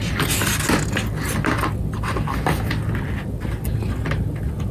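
Sheets of origami paper rustling and crackling as they are lifted and shuffled by hand, with a few sharp crackles about one, two and three seconds in.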